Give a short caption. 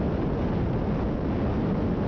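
Side-by-side UTV driving at a steady pace on a sandy dirt road: engine and tyre noise mixed with wind on the microphone, loud and even.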